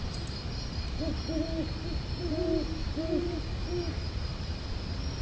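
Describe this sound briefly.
An owl hooting.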